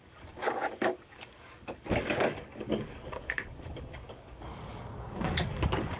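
Scattered knocks and clatters of a door being opened and a person stepping out through it, with a short squeak about three and a half seconds in.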